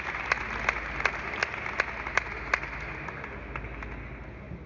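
Applause with sharp, evenly spaced claps about three a second, fading away over the first few seconds.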